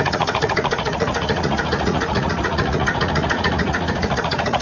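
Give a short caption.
Tractor diesel engine running steadily with a fast, even pulse.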